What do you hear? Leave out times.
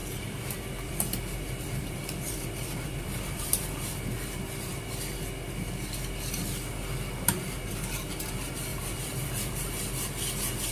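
Wire whisk beating a thin rice-flour batter in a metal bowl: continuous scraping and sloshing strokes of the wires against the bowl, with occasional clinks.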